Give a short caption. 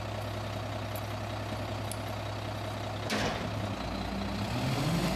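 Refuse truck's Caterpillar C10 turbo diesel idling steadily.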